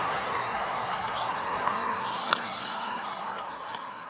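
Woodland ambience with a songbird singing quick runs of repeated high notes, twice, over a steady outdoor hiss; a single sharp tap sounds about two and a half seconds in, and the sound fades out near the end.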